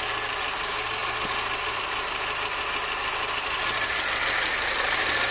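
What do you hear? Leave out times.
Citroën BX 14's four-cylinder 'suitcase' engine idling steadily, left running with the coolant cap off while air is bled from the cooling system.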